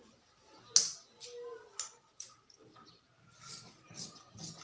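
A sharp clack about a second in and a couple of lighter taps, then scissors snipping through cotton cloth near the end, several crisp snips in quick succession.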